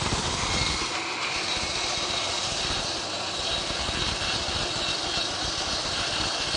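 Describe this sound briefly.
Sawmill band saw running with a steady high whine.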